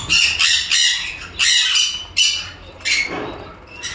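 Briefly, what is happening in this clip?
Sun conures screeching, with loud, harsh calls repeated in quick runs.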